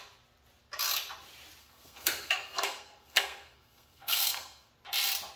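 Socket ratchet wrench worked in repeated strokes, about eight short bursts of clicking roughly a second apart, tightening the bolts on the heat exchanger's mounting bracket.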